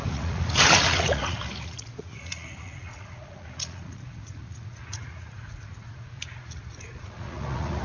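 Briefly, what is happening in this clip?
Steady low rumble of river water and wind.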